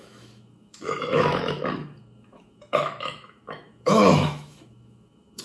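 A man belching after gulping down a glass of beer: a long rough belch about a second in, a few short bursts around three seconds, and a shorter pitched belch at about four seconds.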